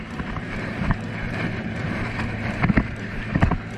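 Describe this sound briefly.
Tractor engine running steadily, with irregular splashes and squelches of footsteps wading through a flooded, muddy paddy field.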